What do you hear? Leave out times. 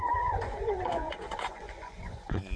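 Muffled, wavering screams heard underwater in a free diver's GoPro recording: short rising-and-falling cries early on.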